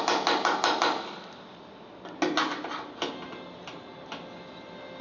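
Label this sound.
hammer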